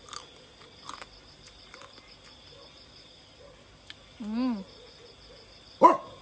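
A dog barks once, sharp and loud, near the end. A shorter rising-then-falling call comes about a second and a half before it.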